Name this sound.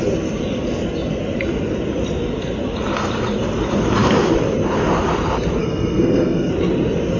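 background noise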